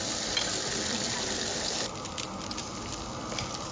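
Eel fillets sizzling on a hot tabletop grill plate, with a sharp click of metal tongs about half a second in. About two seconds in the sizzle abruptly turns quieter, with scattered crackling pops.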